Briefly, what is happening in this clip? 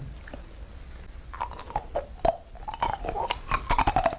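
Clear ice cubes being bitten and crunched close to the microphone, a rapid, continuous run of sharp cracks and crunches.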